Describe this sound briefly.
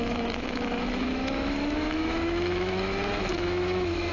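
F2 racing sidecar's engine at high revs from on board, with steady wind rush. Its pitch climbs steadily for long stretches, with a quick dip early.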